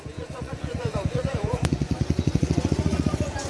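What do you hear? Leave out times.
A motorcycle engine running close by with a fast, even beat.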